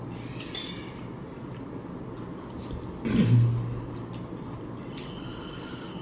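Soft eating sounds: faint clicks and wet squishes of food being handled and chewed, with a brief louder low hum about three seconds in.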